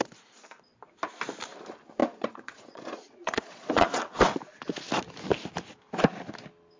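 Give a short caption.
Loud bursts of rustling and scraping with sharp clicks: handling noise from the handheld camera, its microphone being rubbed and knocked.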